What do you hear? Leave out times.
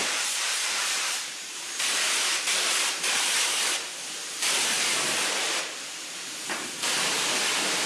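Pressure washer spraying grease and grime off a zero-turn mower's engine and deck: a loud hissing spray that cuts out briefly and starts again many times as the trigger is let go and squeezed.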